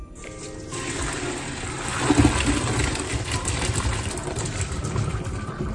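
Hot pasta water and short tube pasta poured from a saucepan into a stainless steel colander in a steel sink, the water gushing and splashing as it drains through. It starts about half a second in and is loudest a couple of seconds in.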